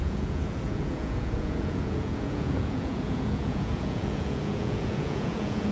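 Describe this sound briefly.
MTR M-Train electric multiple unit pulling out of the platform and gathering speed.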